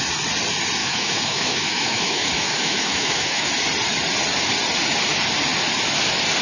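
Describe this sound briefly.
The Cascada Spumoasă waterfall pouring down rock ledges: a steady, even rush of falling water.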